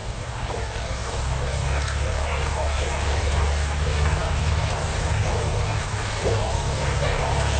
The Nil river in a tunnel below the street, and at the back, a cropper, active in the fields.